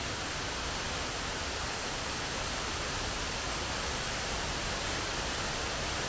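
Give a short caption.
Steady, even rush of falling water from a waterfall, Shiraito Falls, with no change in level throughout.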